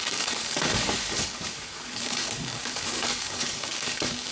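A large taped cardboard box being pulled and torn apart by hand: cardboard scraping and crinkling with irregular sharp rips and knocks, the loudest about a second in.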